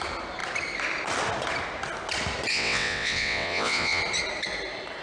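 Badminton doubles rally: rackets striking the shuttlecock in a string of sharp hits, one to three a second, with shoes squeaking on the court floor between them. The hits stop near the end as the rally finishes.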